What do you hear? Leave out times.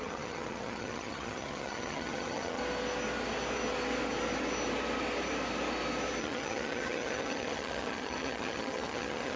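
Steady mechanical drone with a constant hum tone over a low rumble.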